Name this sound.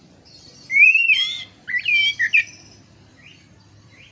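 magpie-robin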